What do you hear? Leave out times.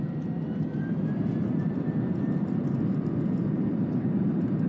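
Airliner jet engines at takeoff power, heard inside the cabin.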